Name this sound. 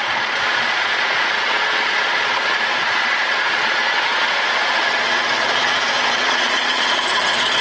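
milling machine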